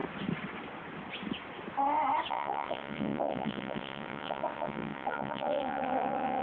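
Chickens calling: a few short calls about two seconds in, then one long, slightly wavering call lasting about a second and a half near the end, over scattered light clicks.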